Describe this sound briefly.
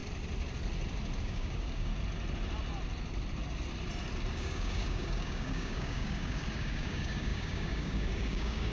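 Heavy trucks and other traffic moving through a highway toll plaza: a loud, steady rumble of diesel engines and road noise, with voices in the background.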